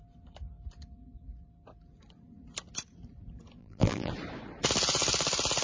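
Full-auto .22 LR rifle with a 3D-printed suppressor: two light clicks, then a single shot about three and a half seconds in, then a continuous rapid burst of fire from about four and a half seconds in.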